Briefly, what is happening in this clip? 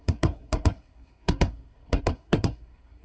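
About twenty sharp clicks, many in close pairs, in irregular runs as the keys of an on-screen TI-83 Plus calculator are pressed one after another to enter a multiplication.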